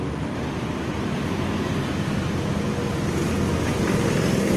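A motor engine running steadily, with a low hum over background noise, getting slightly louder about four seconds in.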